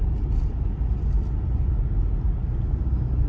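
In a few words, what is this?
car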